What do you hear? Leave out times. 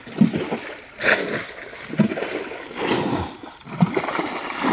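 Muddy pond water being bailed out with a rope-swung bucket.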